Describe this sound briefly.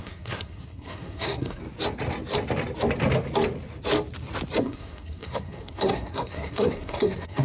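A drawknife scraping bark and shavings off a log in short, uneven strokes, with a dog panting close by.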